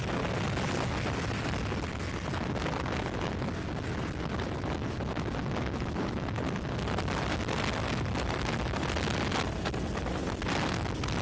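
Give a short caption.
Heavy wind buffeting on the microphone of a camera carried on a moving motorcycle, over the motorcycle's engine and the road noise of traffic. It is loud and steady throughout.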